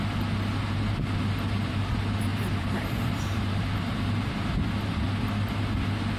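Steady low droning hum with an even rushing noise over it, unchanging throughout.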